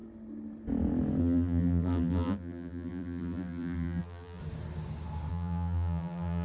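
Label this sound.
motorcycle engine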